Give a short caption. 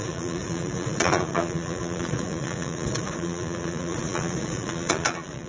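Fried rice stir-frying in a wok over a gas burner: a steady sizzle and hiss.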